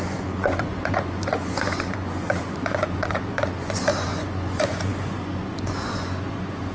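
A metal knife knocking and scraping against the inside of a plastic tub as thick chocolate mirror glaze is stirred: a run of about a dozen sharp clicks and knocks over several seconds, with short scraping swishes between them, over a steady low hum.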